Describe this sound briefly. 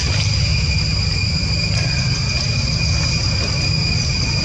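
Insects trilling steadily in one unbroken high-pitched tone over a low background rumble, with a few faint short falling calls.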